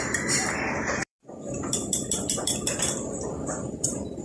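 Wire whisk beating eggs in a glass bowl, its metal wires clicking against the glass in quick strokes over the wet slosh of the eggs. The sound breaks off for a moment about a second in, then comes back as a fast run of about six clicks a second.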